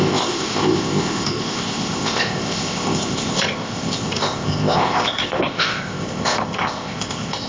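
Metal chopsticks and a metal spoon clinking against bowls, plates and a stew pot, scattered single clicks with a quick run of them in the second half, over a steady low hum.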